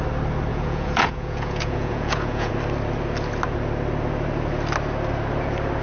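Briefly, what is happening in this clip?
A few short plastic clicks and knocks of interior trim being worked: the sun visor is pulled down and its vanity-mirror cover is slid open. A steady low hum of the car runs under them.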